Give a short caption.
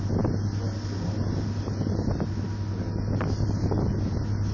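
Steady low hum of a boat's engine, with wind buffeting the microphone and voices in the background. A few short thumps come through.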